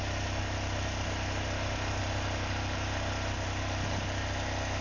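Briggs & Stratton portable generator running steadily inside a closed garage sealed with tarps under the door, heard from outside. Its exhaust passes out under the door through an added car muffler, so a steady low exhaust drone dominates, with muffled motor and generator noise over it.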